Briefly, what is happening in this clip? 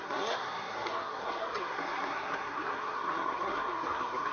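Two-stroke 250 cc dirt bikes: a Yamaha YZ250 idling steadily close by.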